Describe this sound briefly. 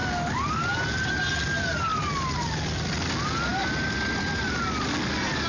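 A wailing siren cycling over and over: it rises quickly, holds its top pitch briefly.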